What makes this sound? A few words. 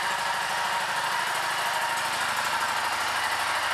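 motorcycle engine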